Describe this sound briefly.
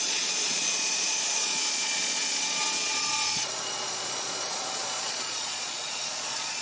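Power saw cutting plywood sheet, a loud, steady noisy whine.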